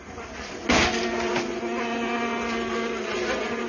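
A sharp knock about a second in, then honeybees buzzing in the hive: a steady, pitched hum.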